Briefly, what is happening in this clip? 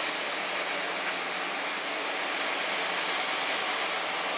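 Crushed ice running through an ice-loading machine and its chute into a fishing boat's hold.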